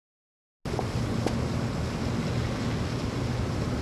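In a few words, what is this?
ambient noise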